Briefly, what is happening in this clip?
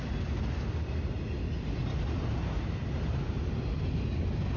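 Freight train of autorack cars rolling past close by: a steady rumble and rattle of steel wheels on rail.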